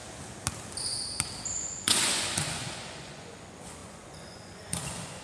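Volleyball being hit and bouncing: a handful of sharp slaps and thuds on the wooden court, echoing around a large sports hall, the loudest near the end. Short high squeaks come between the hits a second or two in.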